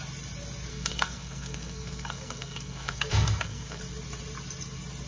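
Garlic and chopped onion sizzling in hot oil in a pot, a steady hiss, with a few light clicks and a dull knock about three seconds in.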